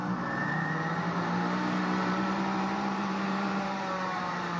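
Kitchen Living centrifugal juice extractor's motor running empty on speed one, its spinning blade basket giving a very loud, steady whine and hum that swells a little near the end.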